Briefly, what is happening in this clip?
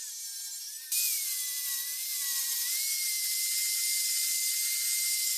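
Corded angle grinder with a green abrasive disc running at a steady whine as it sands and cleans up the inside of a rough-cast bronze frying pan.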